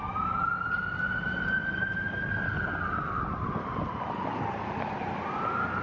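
Emergency vehicle siren wailing: a tone that climbs, holds high, sinks slowly to a low point about five seconds in, then climbs again. It sounds over a low, steady rumble of street traffic.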